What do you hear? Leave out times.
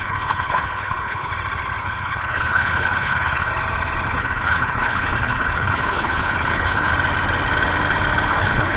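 Honda Varadero XL1000's V-twin engine running steadily while riding.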